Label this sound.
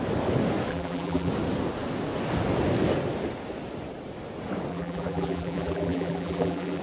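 ocean waves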